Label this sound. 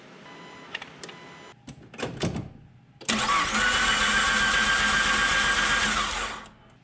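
starter motor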